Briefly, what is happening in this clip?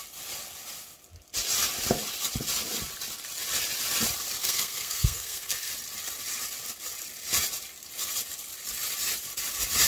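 Clear plastic bag rustling and crinkling as raw halved pig heads are handled and pulled out of it.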